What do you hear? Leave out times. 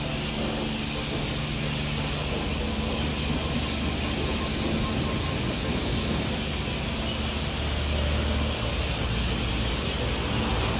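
High-pressure car-wash lance spraying water onto a kayak on a car roof: a steady loud hiss with the wash station's pump humming underneath. Some of the spray strikes the camera housing.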